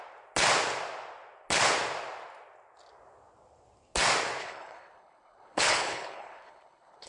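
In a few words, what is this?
pistol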